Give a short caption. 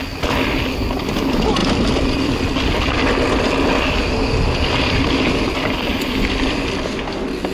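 Mountain bike ridden fast down bumpy singletrack: wind rushing over the microphone, tyres rumbling on the dirt, and the bike rattling with frequent knocks and clicks over the bumps.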